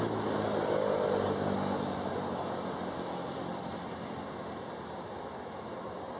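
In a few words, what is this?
jet airliner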